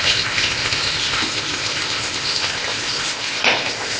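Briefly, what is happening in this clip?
Sliced carrot, tomato and green chili frying in hot oil in an aluminium pot: a steady sizzling hiss.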